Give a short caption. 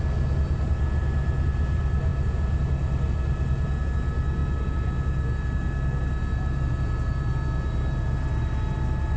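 Helicopter cabin noise in level flight: a steady low drone of the rotor and engine, with a thin steady high whine over it.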